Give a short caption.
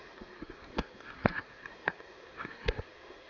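Irregular clinks and knocks of via ferrata climbing gear: karabiners and lanyards knocking along the steel safety cable, and hands and boots on the iron rungs, some strikes with a short metallic ring.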